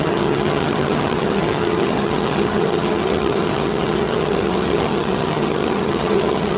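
A sodium carbonate electrolysis bath fizzing and bubbling steadily as gas comes off the electrodes under a heavy current of about 30 amps from a DC stick welder, over a low, steady hum from the welding machine.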